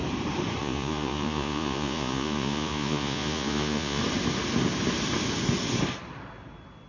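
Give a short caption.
Two-truck Shay geared steam locomotive blowing down its boiler.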